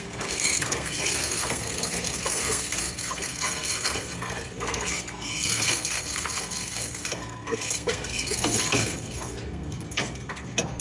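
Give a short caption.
Loose coins poured from a glass jar clattering into a Coinstar coin-counting machine, a continuous jingling rattle of many coins as the machine takes them in and counts them.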